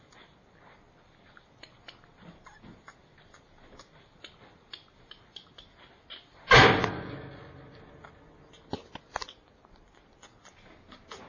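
A single sudden loud bang about seven seconds in, dying away over about a second, among scattered light clicks and taps.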